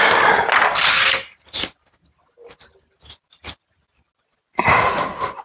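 Sheets of paper rustling as they are handled and shuffled, in two bursts, with a few light clicks and taps between.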